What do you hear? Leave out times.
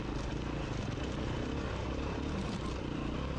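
Enduro motorcycle engine heard from on board the bike, its revs rising and falling again and again as the rider works the throttle through the gears on a dirt trail.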